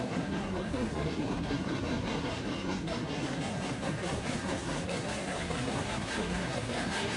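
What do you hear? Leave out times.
EMD diesel-electric freight locomotives (an Illinois Central SD70 leading SD70, SD60 and GP38-2 units) pass with their engines running.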